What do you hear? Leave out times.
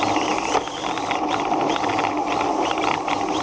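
A small vehicle driving on pavement: the steady whir and rattle of its motor and drivetrain, with high whines that rise in pitch several times as it speeds up.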